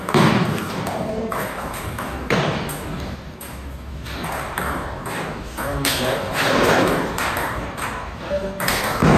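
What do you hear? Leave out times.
Table tennis rallies: the ball clicking back and forth off the bats and the table in quick, repeated strikes.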